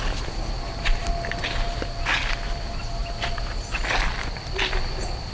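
Footsteps on a dry dirt footpath at an even walking pace, about a step and a half a second, faint.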